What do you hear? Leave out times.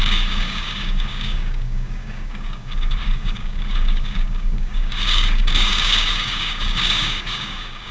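Wind buffeting a hood-mounted camera's microphone in uneven gusts that swell and fade, over a steady low rumble.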